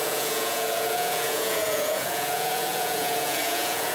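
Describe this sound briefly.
Power drill with a hole saw cutting a round hole through a wooden panel.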